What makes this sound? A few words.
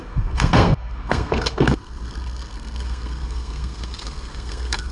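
knocks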